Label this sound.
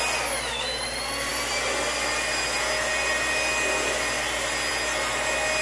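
power sander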